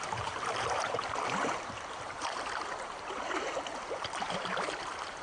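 River water gurgling and splashing over a shallow riffle around a kayak's hull, with many small splashes; it eases off toward the end as the water calms.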